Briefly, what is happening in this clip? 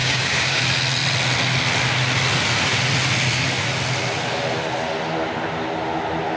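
Air Tahiti ATR turboprop airliner taxiing close past, its engines and propellers running loud and steady with a strong high whine.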